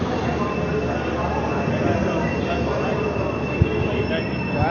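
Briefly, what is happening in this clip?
Passenger train coaches rolling slowly along a platform.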